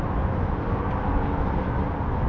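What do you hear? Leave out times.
Steady outdoor street ambience with a low rumble of road traffic.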